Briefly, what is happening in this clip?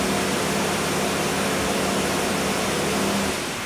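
Ferrari Formula 1 car's turbocharged V6 power unit running in the garage, its engine note held steady.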